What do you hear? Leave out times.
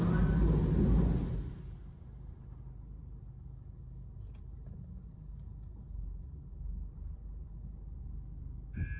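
Touchless automatic car wash.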